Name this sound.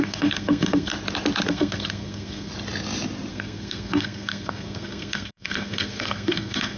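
watch movement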